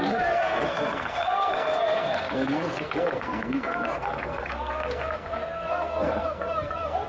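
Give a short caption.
Excited shouting at a football goal: a voice crying "Opa! Opa!".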